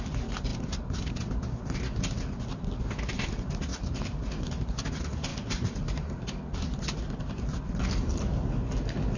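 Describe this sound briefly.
Small plastic zip-lock bags of diamond-painting drills being picked up, shuffled and set down: faint, irregular crinkling and rustling of thin plastic with small clicks, going on throughout.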